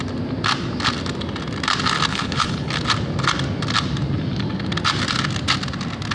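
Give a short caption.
A 3x3 Rubik's cube being turned by hand.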